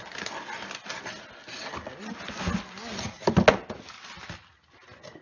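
Cardboard shipping boxes being handled and pulled apart: rubbing and scraping of cardboard, with a quick cluster of knocks a little over three seconds in.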